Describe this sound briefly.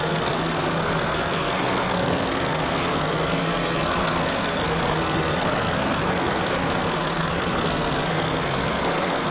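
Small drone's electric motors and propellers heard from its onboard camera: a loud, steady hum whose pitch wavers slightly, under a constant rushing noise.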